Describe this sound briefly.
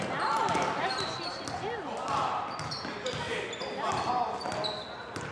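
Live girls' basketball game in a large gym: a basketball bounces repeatedly on the hardwood court amid scattered shouts from players and spectators, all echoing in the hall.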